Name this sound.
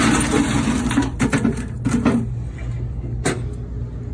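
smoker lid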